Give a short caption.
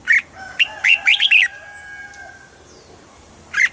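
Red-whiskered bulbul singing.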